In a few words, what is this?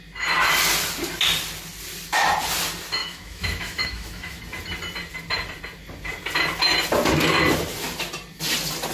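dishes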